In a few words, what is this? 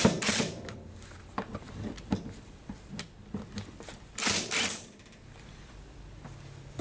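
impact wrench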